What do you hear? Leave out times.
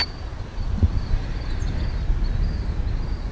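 Wind rumbling on the microphone.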